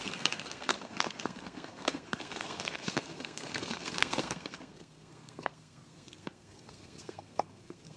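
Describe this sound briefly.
Close-up eating sounds: chewing and crunching, with scattered sharp clicks from a plastic fork and a clear plastic food container.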